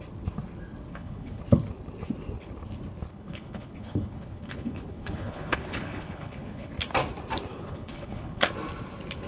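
Footsteps on an asphalt lane: faint irregular scuffs and clicks, with a few sharper clicks in the second half.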